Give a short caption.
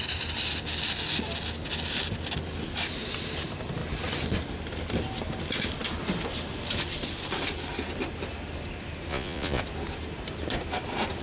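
A metal hand tool scraping and tapping against corrugated metal roof sheeting and the edge of a laid sheet, in many short irregular scrapes and clicks.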